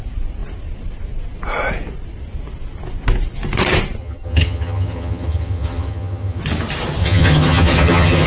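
Plastic basket with a slatted lid handled with faint knocks, then snapped down with one sharp click about three and a half seconds in. Near the end comes a stretch of steady rustling noise.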